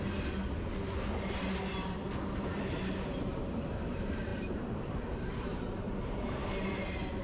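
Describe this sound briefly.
Freight train passing a few metres away: a steady, loud rumble of steel wheels on the rails, broken by a run of repeated clacks as the cars roll by.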